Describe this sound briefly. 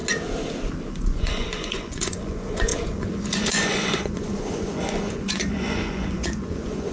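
Metal hand tools and parts clinking and knocking.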